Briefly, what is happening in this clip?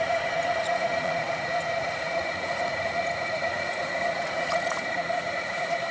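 Electric potter's wheel motor running with a steady high whine as the wheel head spins.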